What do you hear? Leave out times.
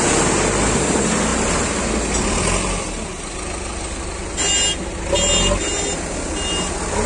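Mahindra 585 DI tractor's diesel engine running steadily under load as it hauls a fully loaded soil trolley.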